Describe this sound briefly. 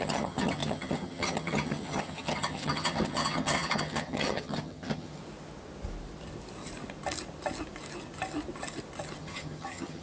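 Wire whisk stirring thickening pastry cream in a stainless steel saucepan, a quick, busy run of clicks and scrapes against the metal.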